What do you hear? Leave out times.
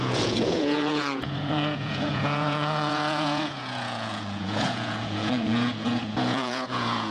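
Off-road desert race cars' engines revving hard and passing by, pitch climbing and falling through gear changes and as each car goes past. The sound breaks off abruptly several times and picks up on another car.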